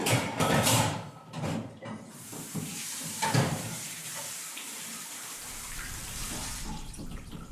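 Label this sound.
sink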